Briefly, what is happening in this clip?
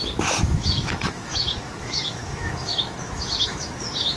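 A small songbird chirping in a quick, continuous run of short high notes.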